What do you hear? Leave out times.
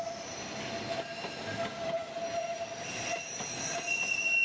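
Freight wagons rolling past at close range, steel wheels rumbling on the rail with a steady high squeal from the wheel flanges grinding through the curve. Shorter, higher squeals come and go over it.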